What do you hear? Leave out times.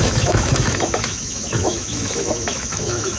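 Kitchen knife cutting and tearing through a whole clay-oven-grilled chicken.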